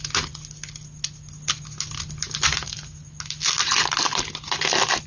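Pokémon booster pack's foil wrapper crinkling and tearing as it is peeled open by hand. Sparse crackles at first, growing dense about three and a half seconds in, with the loudest crackle just before the end.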